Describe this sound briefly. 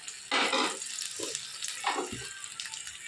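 Besan-battered bottle gourd slices sizzling in hot oil in an aluminium kadhai.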